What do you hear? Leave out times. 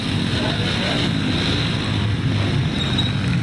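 Trials motorcycle engines running as riders ride them on the rear wheel, mixed with voices.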